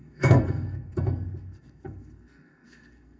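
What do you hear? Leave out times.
Steel differential parts (spool, ring gear and shims) clinking and clunking as they are handled and set into a 12-bolt rear axle housing: scattered light metallic clinks with several heavier clunks.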